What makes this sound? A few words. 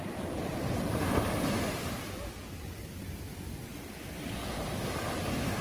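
ocean waves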